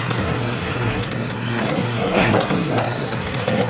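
Small bell on a cat's collar jingling in short, light tinkles, several times, as the collar is handled.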